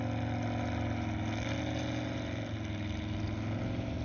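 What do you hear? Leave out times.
Race jet boat's engine running at high revs as it passes and heads away.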